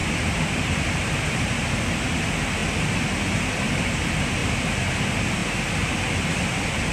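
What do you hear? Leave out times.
Steady, even hiss inside an NS Intercity train carriage standing at a platform, with no change in level or pitch.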